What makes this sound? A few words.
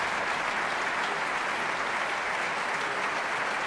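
applause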